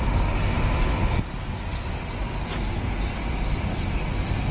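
Sandstorm wind buffeting the microphone: a dense, steady low rumble and rushing noise. A few short high chirps come about three and a half seconds in.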